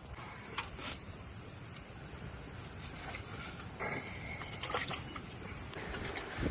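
Steady high-pitched chorus of insects, with a low rumble underneath and a few soft knocks near the end.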